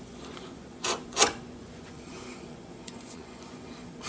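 Freshly honed chisel paring a scrap of walnut: a few short, faint shaving scrapes, the two strongest close together about a second in. The edge is sharp enough to slice the walnut with little effort.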